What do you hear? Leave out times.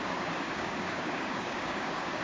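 Stream water flowing and rushing in a steady wash.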